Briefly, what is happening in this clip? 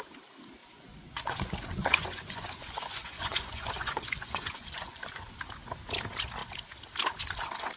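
Water sloshing and splashing in irregular short bursts.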